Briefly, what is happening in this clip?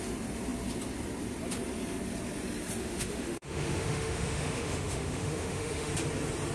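Steady mechanical running noise of a semi-automatic flatbread line, its dough-rolling machine and oven, with a few sharp clicks.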